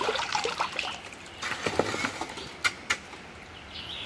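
Long-handled shovel digging and scraping gravel in a shallow, muddy creek bed, with water sloshing and a few sharp clicks of the blade on stones, two of them close together near the middle.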